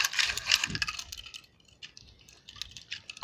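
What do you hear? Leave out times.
A sticker being peeled and scratched off a small toy keychain bus.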